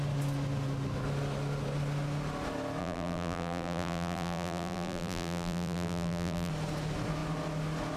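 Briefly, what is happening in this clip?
Alfa Romeo 1750 GTV's twin-cam four-cylinder engine at racing speed, heard from inside the cabin, revving up and down with the gear changes.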